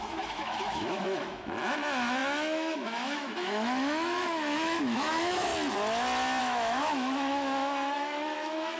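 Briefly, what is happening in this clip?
Racing car engine revving hard on a tarmac stage, its pitch rising and falling again and again with gear changes and throttle lifts through the bends.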